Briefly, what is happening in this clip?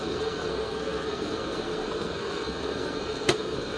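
Steady rushing cabin noise on the flight deck of an Airbus A320 in flight on approach: airflow and air-conditioning hum.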